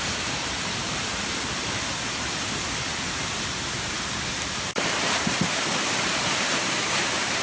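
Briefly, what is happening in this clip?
Creek in flood: muddy floodwater rushing and churning in a steady, loud rush.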